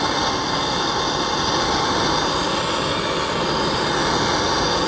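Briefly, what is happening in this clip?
Handheld gas torch burning with a steady hiss as its blue flame heats the metal sleeve of a car's cradle bushing.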